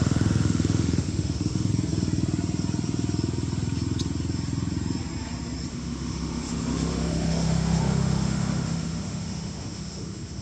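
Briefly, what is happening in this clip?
A steady high-pitched insect drone.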